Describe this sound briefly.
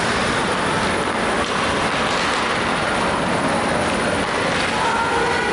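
Ice hockey game in a large, near-empty rink: a steady rushing noise of the arena and skating, with faint distant shouts from players and a few sharp stick-and-puck clicks.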